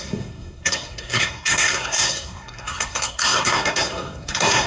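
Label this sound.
objects handling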